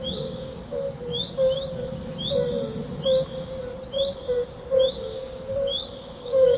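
Forest swamp ambience: short, high, upward-sweeping chirps repeat roughly once a second, sometimes in quick pairs, over a steadier lower call and a faint low background noise.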